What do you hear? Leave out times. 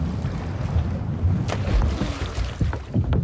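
Muddy floodwater rushing in a flash flood.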